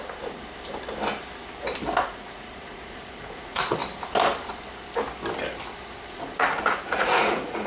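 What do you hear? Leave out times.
Hand tools and a wiring harness being handled on a workbench: scattered clicks and knocks as wire cutters and a utility knife are picked up and set down, with rustling of the harness wires between.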